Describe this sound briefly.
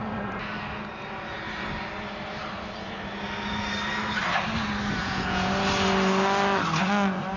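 Rally car engine revving hard and dropping repeatedly as the car is driven flat out through a loose dirt and grass section.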